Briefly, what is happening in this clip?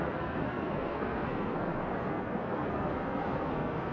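River rapids rushing and splashing over boulders close to the microphone, a steady loud rush of water.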